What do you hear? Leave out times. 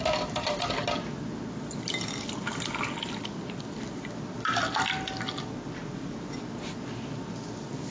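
Wire whisk rattling and scraping against a ceramic bowl in several bursts with short pauses, beating egg yolks, sugar and cornstarch with milk into a thin, frothy custard base, with liquid splashing as it is stirred.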